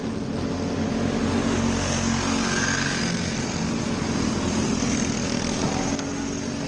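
Engines of small winged sprint cars running steadily on a dirt oval under a yellow-flag caution. The drone grows louder as the cars come toward the flag stand and eases off near the end.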